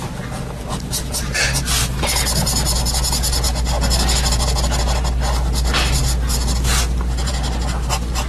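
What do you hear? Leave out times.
Yellow Crayola Super Tips felt-tip marker drawn over coloring-book paper in many quick short strokes as a sail is filled in; faint.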